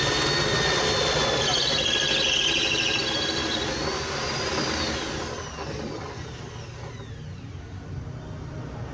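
Handheld power tool run on a solid hardwood slab: it starts abruptly, runs at full speed with a high whine for about four seconds, then winds down with a slowly falling pitch.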